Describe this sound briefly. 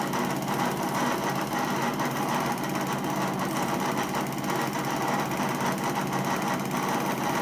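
Cine film projector running: a steady, fast mechanical clatter from the film transport.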